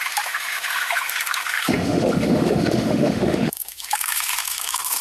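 Water pouring and trickling in separate short stretches, the loudest and fullest in the middle; near the end, water is poured from a metal kettle into a cup of coffee grounds.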